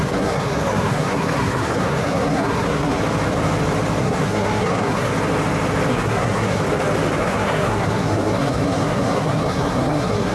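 Farm tractor engine running steadily, pulling a hay wagon, with people talking faintly in the background.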